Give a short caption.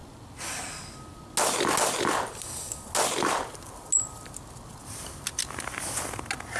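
Handgun firing a Mozambique (failure-to-stop) drill.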